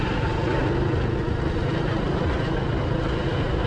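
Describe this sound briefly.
Motorcycle engine running steadily while being ridden, mixed with wind noise on a helmet-mounted camera microphone.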